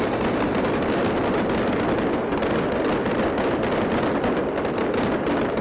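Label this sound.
fireworks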